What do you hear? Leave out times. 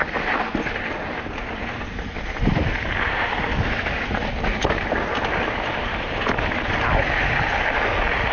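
Mountain bike riding down a dirt and rock singletrack: tyres crunching over the trail surface, with wind buffeting the body-mounted camera's microphone.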